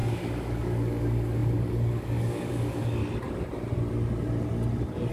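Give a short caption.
York chiller running with its system 2 compressor on: a steady low machine hum.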